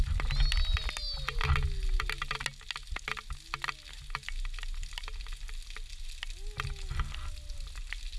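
Steady rain pattering, with many close raindrops ticking sharply near the microphone. A toddler's voice gives two short calls that fall in pitch, about half a second in and again about six and a half seconds in.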